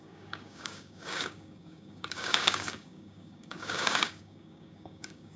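Pole chainsaw's saw chain being worked by hand on its bar while the new chain's tension is set, the steel links rattling and clicking in three short bursts, the loudest about halfway through, with a few single clicks between.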